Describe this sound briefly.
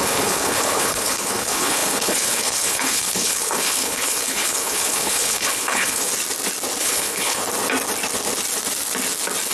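Chopped onion frying in hot oil with lentils and dried red chillies in a nonstick pan, sizzling steadily while a wooden spatula stirs and scrapes, with scattered taps and clicks.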